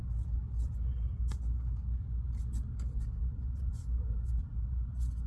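A steady low rumble, with faint scattered clicks and taps as black ABS drain pipe and fittings are handled and held in place against a wooden stud.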